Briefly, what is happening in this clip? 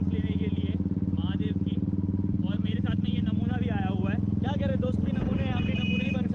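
Royal Enfield motorcycle engine running steadily at low speed, with people's voices over it.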